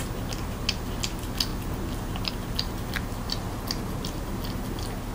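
Siamese cat lapping and licking soft wet food from a ceramic bowl: faint, wet tongue clicks, about three a second.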